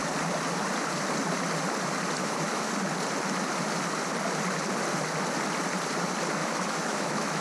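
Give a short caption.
Small waterfall spilling over rocks into a pool: a steady rush of falling water.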